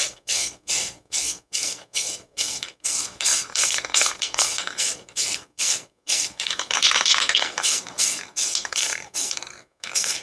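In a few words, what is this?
spray can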